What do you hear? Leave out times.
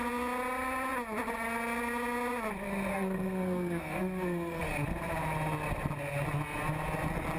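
Racing motorcycle engine heard from on board, running hard at high revs. Its pitch climbs and drops repeatedly with throttle and gear changes.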